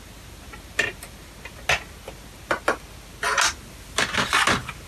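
Irregular light clicks and taps of small metal hand tools, tweezers among them, handled and set down on a workbench and circuit board. A few single clicks come first, then a busier run of short rattles and rustles in the second half.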